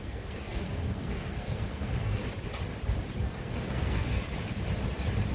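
Wood fire burning in a shichirin (Japanese brazier): a steady rushing hiss over a low rumble, with a few faint crackles about halfway through.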